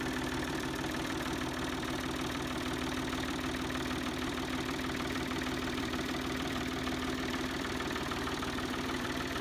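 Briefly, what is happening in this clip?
1978 Ford 550 backhoe's engine idling steadily.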